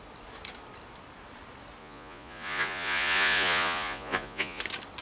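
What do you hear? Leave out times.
Aircrete block being slid and worked loose from its mold.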